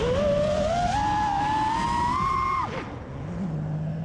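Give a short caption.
Motors and propellers of an FPV racing quadcopter, heard through its onboard GoPro, whining at a pitch that rises and falls with the throttle.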